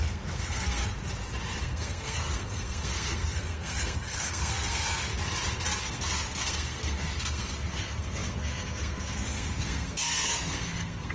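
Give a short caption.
Freight cars of a Norfolk Southern train rolling past: a steady low rumble with the wheels clicking over rail joints and faint wheel squeal.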